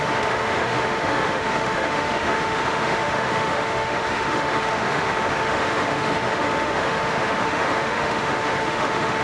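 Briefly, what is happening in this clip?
Fire truck engine running steadily at idle, a constant drone with a steady hum.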